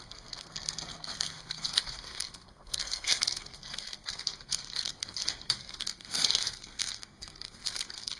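A hand rolling a rope of homemade air-dry clay back and forth on a paper-covered table: faint, irregular rustling and crinkling of the paper under the palm, with a couple of louder brushes about two and a half seconds in and again near the end.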